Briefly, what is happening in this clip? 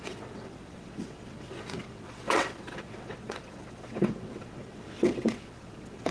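Handling noise from the Admiral 329 record player being turned over on the bench: scattered clicks and knocks of its changer and wooden base.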